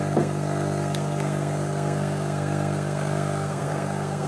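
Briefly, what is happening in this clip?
Wolf 8-inch bench grinder with a cotton buffing wheel running at speed: a steady motor hum.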